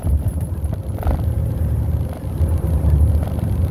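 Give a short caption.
Steady low road and engine rumble heard from inside a vehicle's cab while cruising on a highway, with a few short knocks now and then.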